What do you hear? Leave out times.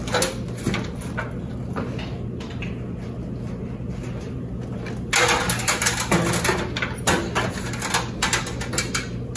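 Scattered light clicks, taps and rustles of handling a small plastic security camera and its cable while mounting it overhead.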